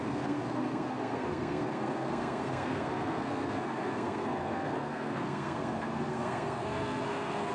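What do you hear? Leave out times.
A pack of BriSCA F1 stock cars' V8 engines racing round the oval, several engines at once at high revs, their pitch rising and falling as the cars brake for the bends and accelerate out of them.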